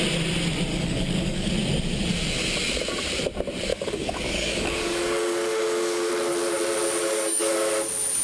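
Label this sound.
steam locomotive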